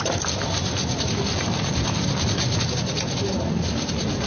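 Hands rubbing shampoo into a wet Lhasa Apso's coat: faint, soft wet rubbing, with a few short sharp sounds near the start.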